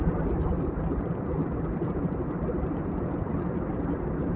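Cabin noise of a jet airliner in cruise: a steady rush of engine and airflow noise, heaviest in the low end.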